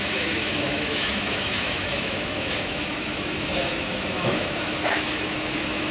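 Steady hissing noise, with a few faint clicks and one sharper click about five seconds in; a faint steady hum joins about four and a half seconds in.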